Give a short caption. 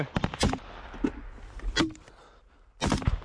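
Small-arms gunfire at close range.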